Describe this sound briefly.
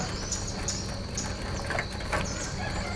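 Birds chirping over a steady high insect drone.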